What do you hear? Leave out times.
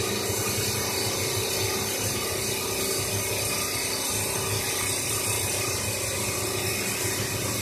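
CNC wood lathe turning a wooden vase blank: the cutter steadily shaving the spinning wood over the machine's running noise.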